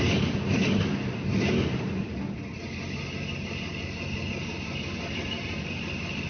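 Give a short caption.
Chevrolet 350 small-block V8, bored .060 over with headers and Flowmaster exhaust, heard from inside the cab.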